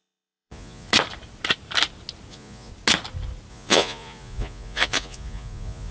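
Suppressed .22LR rifle shots: several sharp cracks spaced a second or more apart, with quieter clicks between them.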